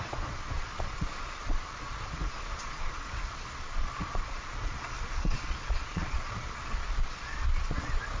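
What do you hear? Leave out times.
Skis and poles working slowly down packed snow: irregular soft knocks and clicks of pole plants and edges.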